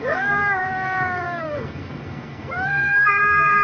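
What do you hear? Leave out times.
Kittens meowing while play-fighting.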